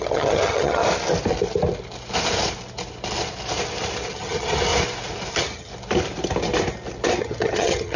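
Cardboard box of frozen waffles and its plastic inner bag handled and crinkled, with scattered sharp clicks and knocks in the second half.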